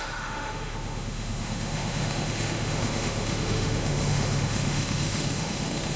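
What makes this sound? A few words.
train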